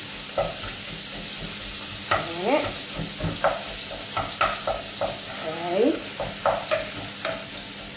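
Oil sizzling steadily in small pots on a gas stove while a utensil stirs red prawn shells frying in a soffritto, with irregular taps and scrapes against the pot, a couple of them squeaky.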